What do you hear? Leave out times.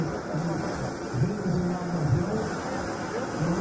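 A voice talking indistinctly throughout, over a faint steady drone from a display aircraft's engine and a thin high steady whine.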